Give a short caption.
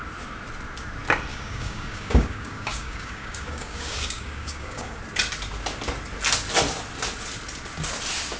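Baseball trading cards handled by hand: soft sliding swishes as cards are flipped through a stack, with scattered light taps and clicks at irregular moments.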